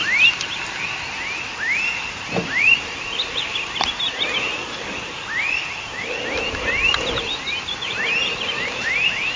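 Night chorus of small calling animals: many short rising chirps, overlapping and repeating several times a second. Two sharp clicks stand out, about three and a half and six and a half seconds in.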